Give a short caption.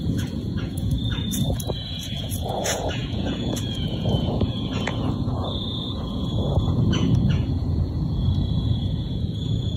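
Crickets chirping in a steady, faint, high-pitched chorus, with a low uneven rustle beneath and a few sharp clicks.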